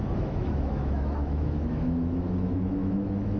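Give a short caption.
Road traffic below and beside a footbridge: a steady low engine hum from passing heavy vehicles, its pitch shifting slowly as the engines move along. Passers-by talking can be heard over it.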